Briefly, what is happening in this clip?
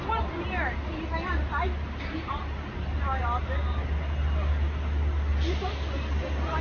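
Steady low rumble of an idling vehicle engine and curbside traffic under indistinct talking.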